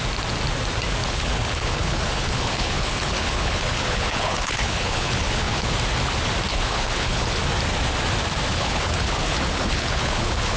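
Campfire burning in a metal fire ring: a steady hiss with scattered small crackles, and one sharper click about four and a half seconds in.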